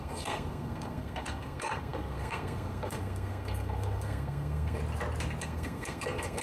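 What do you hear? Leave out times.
Screwdriver and small screws clicking and clinking against a metal radio housing and a glass tabletop during disassembly, in scattered sharp strokes.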